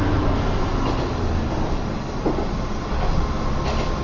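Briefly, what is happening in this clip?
Kanto Railway KiHa 5000 diesel railcar heard from on board while accelerating. A low engine drone runs together with a thin whine that slowly rises in pitch.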